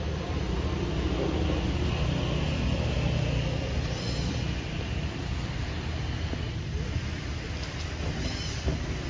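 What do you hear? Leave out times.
Steady low outdoor rumble.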